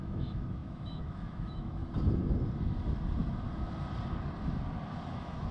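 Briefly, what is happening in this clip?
Kubota DR6130SX combine harvester's diesel engine and threshing machinery running steadily while harvesting rice, with wind gusting on the microphone.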